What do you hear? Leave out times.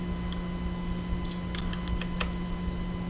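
Computer mouse clicking, a scattered series of short, sharp clicks at irregular intervals, over a steady low electrical hum.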